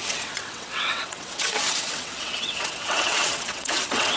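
Rustling and a few light knocks from handling a solar heating panel while its tilt is adjusted.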